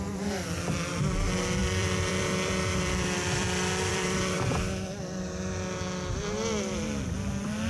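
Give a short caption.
DJI Mavic Pro quadcopter's propellers whining as it hovers and descends overhead for a hand catch, the pitch shifting up and down with throttle changes.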